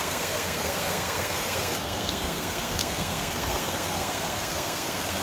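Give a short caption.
A small mountain stream cascading over rocks.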